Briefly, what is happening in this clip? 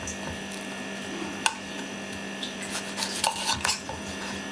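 Kitchen knife cutting a yellow bell pepper on a wooden cutting board: the blade trims the pith and slices the flesh into strips, with irregular taps and scrapes of the knife against the board.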